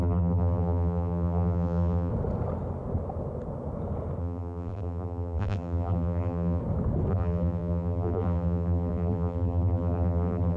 Henley Marine Dr, Rodd Point NSW, Australia - Rodd Point
Waves lapping and traffic in the background
25 September 2017, 12:00